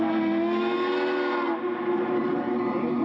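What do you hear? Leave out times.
Steam locomotive chime whistle sounding one long, loud blast of several notes at once.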